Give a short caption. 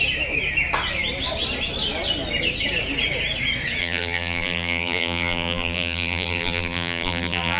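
Many caged greater green leafbirds (cucak hijau) singing at once, a dense, unbroken stream of rapid high chirps and trills, with a faint murmur of voices underneath.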